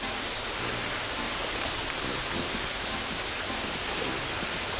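Steady rushing wash of sea surf breaking on the shore just below, with a few crackles of dry leaves and brush under footsteps.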